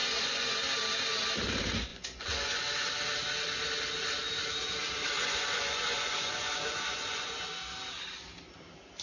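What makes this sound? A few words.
cordless screwdriver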